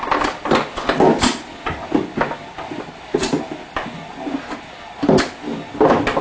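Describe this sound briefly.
Plastic toys being handled and knocked together, giving scattered irregular clicks and clatters.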